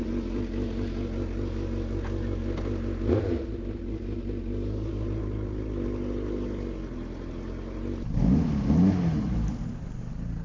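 Sport motorcycle engine idling steadily, with a brief louder blip about three seconds in. From about eight seconds in, its pitch swings up and down as it is revved.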